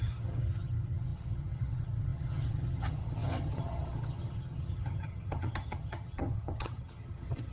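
Scattered small clicks and taps of a screwdriver and hands handling a scooter's plastic air box cover, over a low rumble that fades out about two and a half seconds in.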